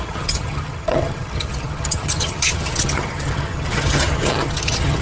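Garlic cloves squeezed through a hand-held metal garlic press: quiet squishing and crunching with scattered small clicks.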